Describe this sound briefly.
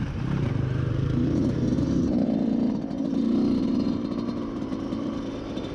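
Dirt bike engine running close to the microphone while riding a dirt track, its pitch rising and falling repeatedly as the throttle is opened and closed.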